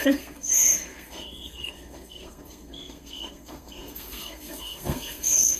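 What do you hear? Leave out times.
Pet green-cheeked conure giving soft short chirps.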